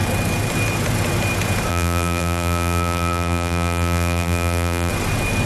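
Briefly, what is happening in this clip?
Heavy construction machinery engine running steadily, a constant low drone under a wash of noise.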